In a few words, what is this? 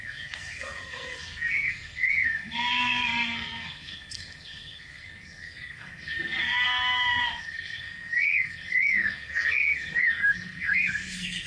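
animal call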